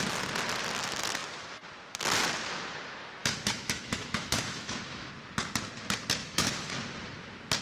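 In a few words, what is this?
fireworks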